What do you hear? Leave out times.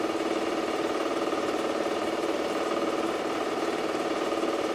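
Super 8 film projector running: a steady mechanical hum with several fixed tones over an even hiss, unchanging throughout.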